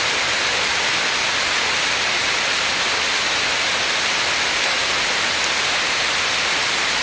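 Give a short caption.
Steady rain falling on forest leaves and undergrowth: an even, unbroken hiss with no separate drops standing out.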